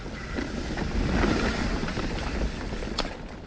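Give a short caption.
Mountain bike riding down a dirt trail: tyres rumbling over the ground, with repeated knocks and rattles from the bike and wind buffeting the camera microphone.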